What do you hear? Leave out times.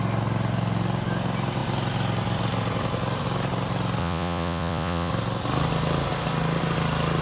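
Riding lawn mower's small engine running steadily with a low, even hum as it drives along.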